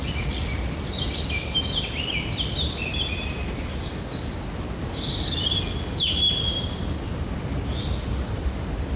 Soundscapes > Nature
20250418 18h00-21h00 - Gergueil forest chemin de boeuf
Subject : One of a few recordings from 10h37 on Friday 2025 04 18, to 03h00 the Saturday. Date YMD : 2025 04 18 Location : Gergueil France. "Chemin de boeuf". GPS = 47.23807497866109, 4.801344050359528 ish. Hardware : Zoom H2n MS mode (decoded in post) Added wind-cover. Weather : Half cloudy, little to no wind until late evening where a small breeze picked up. Processing : Trimmed and Normalized in Audacity.
21410, Rural, windless, Mid-side, France, Cote-dor, country-side, nature, Bourgogne-Franche-Comte, field-recording, Gergueil, Zoom-H2N, H2N, April, 2025, MS, ambiance, Forest, birds